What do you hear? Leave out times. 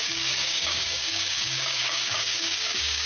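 Diced raw chicken breast sizzling in hot olive oil in a frying pan, stirred with a wooden spatula: a steady high hiss of frying.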